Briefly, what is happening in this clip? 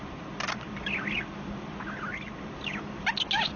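Budgerigar chattering and warbling.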